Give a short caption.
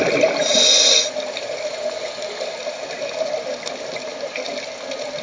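Scuba diver's regulator breathing heard underwater.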